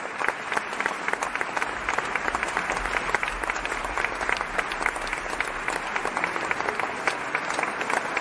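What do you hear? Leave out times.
Audience applause that breaks out all at once and keeps up steadily.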